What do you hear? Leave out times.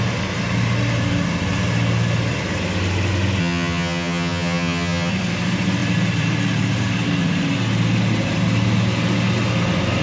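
Shibaura 1,131cc diesel engine of a Hustler Z zero-turn mower running steadily at idle.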